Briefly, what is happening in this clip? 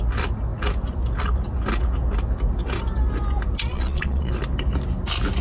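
A person chewing crunchy tortilla chips with bean dip, close to the microphone: irregular crisp crunches.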